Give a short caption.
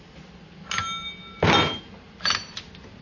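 Metal clanks and clinks from a hose crimping machine being worked and the crimped hose fitting handled.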